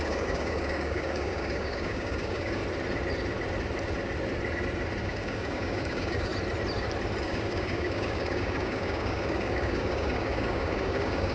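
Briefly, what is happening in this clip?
CFR Class 60 (060-DA/LDE2100) diesel-electric locomotive's Sulzer V12 diesel engine running as the locomotive creeps toward the listener while shunting, growing slowly louder.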